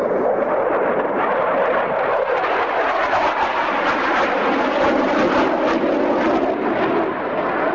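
Delta-wing jet fighter flying past in an air display: loud, steady jet engine noise, with a rough crackle in the middle of the pass.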